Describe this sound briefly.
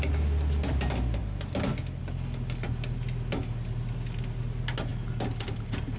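Hoa Mai truck's diesel engine running low and steady under load as the log-laden truck creeps down a dirt slope.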